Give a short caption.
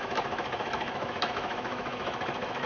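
Homemade Bidini-type magnet motor running, its disc rotor turned by pulsed driver coils: a steady mechanical whir with a few faint ticks.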